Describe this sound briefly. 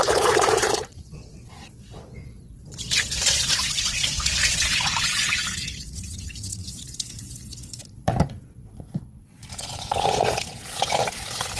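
Water poured or run into a metal bowl in two long spells.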